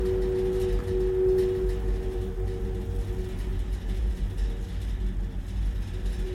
The army firing range fence singing and rattling in strong winds, Romney Marsh, UK - The army firing range fence singing and rattling in strong winds
This a desolate spot, army firing ranges on grey shingle banks that reach to the power station. There is a metal fence with occasional steel gates bearing warning signs of danger to life, noise, unexploded ordinance. Red flags fly to let you know when the ranges are being used. The wind often blows and today is strong enough to make the wire of the gate rattle and sing eerily. 24/07/2021
England, United Kingdom, 24 July 2021